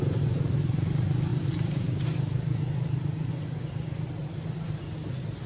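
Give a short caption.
Steady low engine drone.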